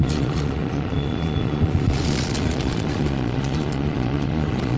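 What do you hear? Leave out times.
Steady hum of a car's engine idling, heard from inside the cabin, with scattered small clicks and taps.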